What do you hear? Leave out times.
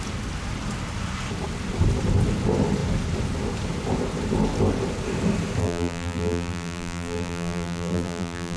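Thunder rumbling.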